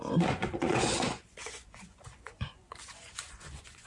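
A throat clearing or a brief vocal sound in the first second or so, then faint rustling and light clicks of paper and craft materials being handled.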